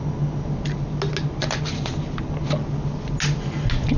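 A handful of short, sharp clicks at uneven intervals, the loudest about three and a half seconds in, over a low steady hum.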